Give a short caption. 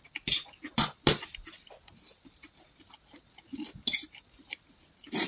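Close-up eating sounds.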